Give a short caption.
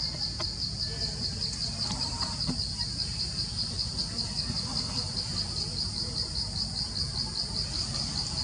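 Forest insect chorus.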